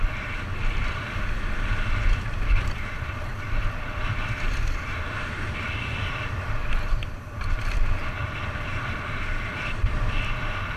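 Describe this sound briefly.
Downhill mountain bike ride heard from a bike-mounted action camera: wind rushing over the microphone and knobbly tyres rumbling over dirt, getting louder as the bike gathers speed.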